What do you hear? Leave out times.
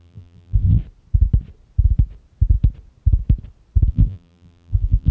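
Close-miked ASMR tapping.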